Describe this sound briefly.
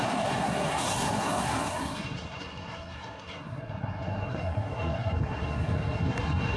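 Jet aircraft engines: a steady roar with a whine on top.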